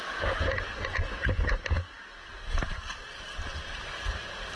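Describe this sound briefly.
Water rushing down a plastic water slide, with a low rumble underneath.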